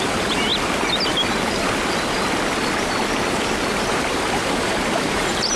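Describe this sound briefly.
A steady rush of running water.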